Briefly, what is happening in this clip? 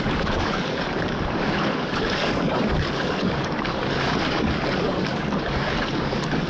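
Wind buffeting the microphone over choppy sea, with water lapping and splashing against a kayak's hull in scattered small splashes.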